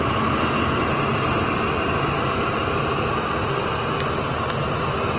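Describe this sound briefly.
iLife Shinebot W450 robot mop running on stone tile, a steady whir from its motors and spinning brush roller that wavers slightly in pitch as it drives.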